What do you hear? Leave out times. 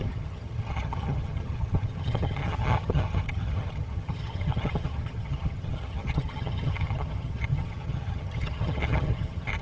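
Stand-up paddleboard paddle strokes.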